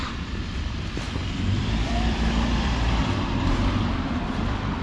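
A motor vehicle's engine passing close by: a low hum that swells to its loudest about halfway through, then eases off.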